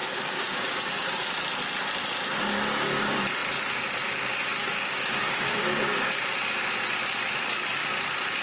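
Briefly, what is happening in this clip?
Cordless impact driver hammering on the nut of a toilet floor bolt.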